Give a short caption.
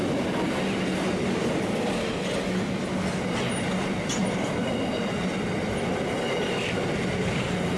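Intermodal freight train's container wagons rolling slowly past on the rails: a steady rumble of wheels and wagons, with faint high wheel squeals now and then.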